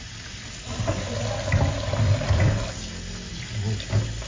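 Tap water running into a sink while partly frozen chicken is rinsed under it, with a few dull knocks from the pieces being handled, about one and a half seconds in and again near the end.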